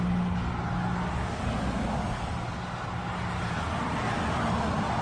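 Steady rushing outdoor background noise with no distinct events, and a faint low hum in the first second or so.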